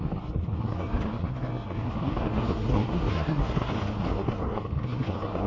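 Snowstorm wind buffeting the microphone: a loud, steady rumbling rush that swells a little in gusts.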